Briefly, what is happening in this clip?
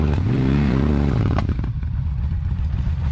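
1999 Kawasaki Vulcan 1500 Drifter's V-twin exhaust, running through only a gutted primary muffler with the secondary muffler removed, on a cold engine.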